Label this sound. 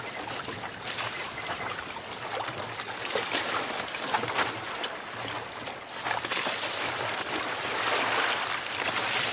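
wind and waves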